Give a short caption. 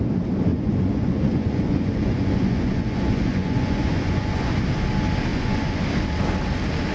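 Cabin noise of a Boeing 787-8 landing.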